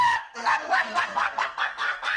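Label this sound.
man's voice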